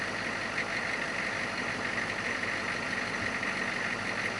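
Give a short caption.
Humvee diesel engine idling steadily, with a few light knocks of gear being handled.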